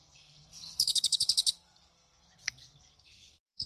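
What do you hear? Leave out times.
Crested jay (cililin) calling in loud, high, rapid rattling trills.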